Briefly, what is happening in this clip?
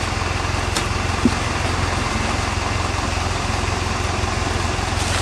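Napa cabbages being split with a cleaver on a wooden chopping board and pulled apart by hand: scattered sharp knocks and a crisp leafy crackle.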